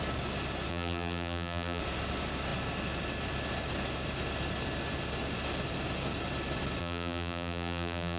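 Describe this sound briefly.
Helicopter in steady flight heard from inside the cabin: a loud, unbroken drone of rotor and engine with a low hum and a steady high whine.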